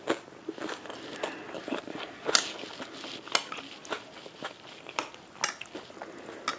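Close-up eating sounds: chewing with a run of small, sharp clicks and crunches, and metal cutlery scraping and tapping on a plate.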